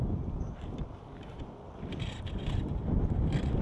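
Wind buffeting the microphone, a loud low rumble that eases for about a second partway through, with a few short clicks from a baitcasting reel being worked.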